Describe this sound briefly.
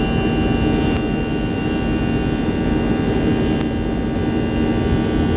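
Airbus A320's CFM56 engines at takeoff thrust heard from inside the cabin.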